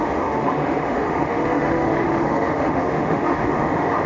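Steady road and engine noise inside a moving car's cabin, picked up by a dashcam microphone, with indistinct voices in the background.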